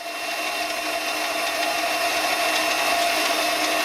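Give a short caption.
Small metal lathe running with a steady whine while a boring bar cuts inside the bore of a hydraulic adapter held in the chuck.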